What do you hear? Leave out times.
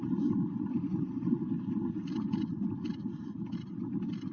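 Motorboat engine running steadily, heard together with wind and water rushing past the microphone.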